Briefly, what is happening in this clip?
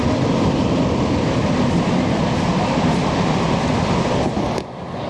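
A Montreal Metro MR-63 rubber-tyred subway car running through the tunnel at speed, heard from inside the car as a loud, steady rumble and rush of running noise.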